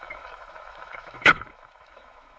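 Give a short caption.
Underwater reef ambience, a steady hiss with scattered faint ticks.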